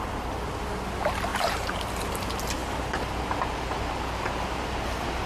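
Steady outdoor background noise with a handful of short clicks and rustles, several in quick succession about one and a half seconds in and a few sharper ones later, from a freshly landed fish being handled in a landing net.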